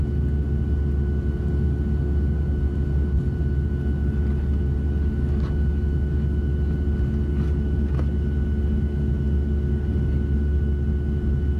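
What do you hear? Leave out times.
Cabin noise of a Boeing 737-700's CFM56-7B turbofan engines at takeoff thrust, heard from a seat over the wing.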